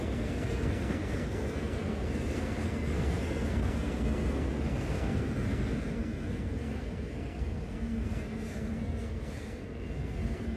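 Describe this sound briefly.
Freight train autorack cars rolling past: a steady rumble and clatter of steel wheels on the rails.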